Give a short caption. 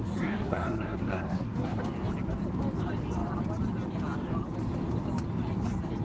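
Steady roar inside a jet airliner's cabin on final approach, engine and airflow noise with no change in level, with indistinct passenger chatter over it.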